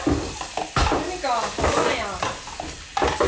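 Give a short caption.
Hands working napa cabbage leaves for kimchi: a wet rustling and squelching of leaves being rubbed.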